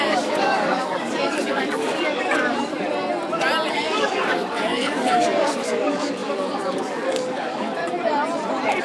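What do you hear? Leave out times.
Large crowd chattering, many voices talking over one another at a steady level.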